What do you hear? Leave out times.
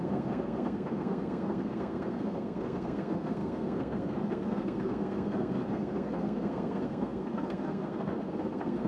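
Heavy, wind-driven rain pouring steadily in a downpour, a dense even hiss and rumble without let-up.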